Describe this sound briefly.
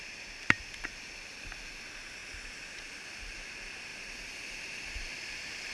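Mountain creek rushing over rocks in a steady cascade.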